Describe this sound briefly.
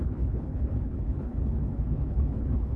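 Steady low rumble of outdoor background noise.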